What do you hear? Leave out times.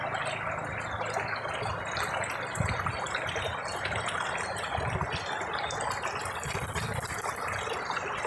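Steady rush of running water.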